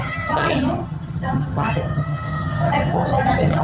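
A cat meowing several times, with one long drawn-out meow about two seconds in.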